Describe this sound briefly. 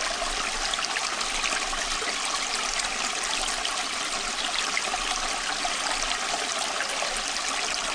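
Sea water washing and trickling on a beach shore: a steady, even hiss with no distinct wave surges.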